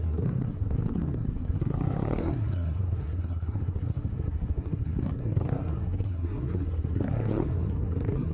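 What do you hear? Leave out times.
Yamaha WR155R dirt bike's single-cylinder engine running at low speed through a shallow rocky river, with stones clattering and water splashing.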